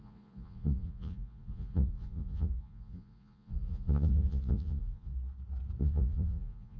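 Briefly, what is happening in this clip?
Young white rabbits moving about on the floor of a glass tank, giving irregular sharp taps, knocks and scuffles.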